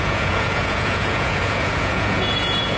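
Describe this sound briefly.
Steady, loud mechanical rumble and hiss, like a running vehicle engine.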